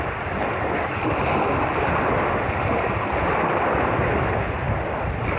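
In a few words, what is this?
lake waves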